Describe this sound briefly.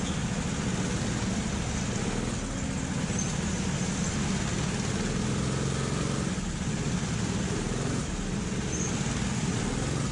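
Go-kart engine running steadily at low revs as the kart rolls slowly in a queue of karts, heard close up from the kart itself.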